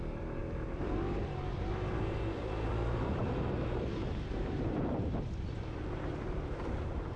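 50cc petrol scooter engine running under load, its pitch rising and falling as the throttle varies, with wind buffeting the microphone.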